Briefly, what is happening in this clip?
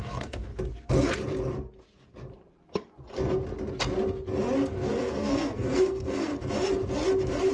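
Electric drum drain auger running steadily, its motor humming as it spins the cable through a grease-clogged kitchen drain line.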